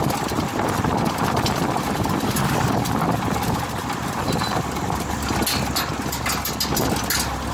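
Wind and road noise from riding in the open bed of a moving pickup truck, with a run of sharp clicking knocks in the second half.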